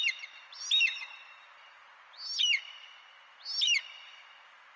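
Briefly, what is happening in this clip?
Bald eagle calling: short, high, thin piping notes that sweep downward. Some come singly and others in quick runs of four to six, over a faint steady hiss.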